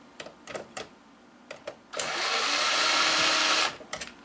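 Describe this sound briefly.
Cordless drill-driver backing out Torx screws.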